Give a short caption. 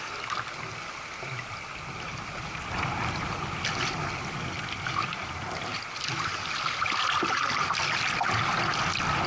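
Sea water lapping and splashing around sea kayaks.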